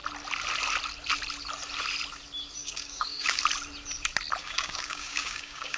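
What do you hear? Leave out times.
Water splashing and sloshing in shallow river water, in irregular bursts.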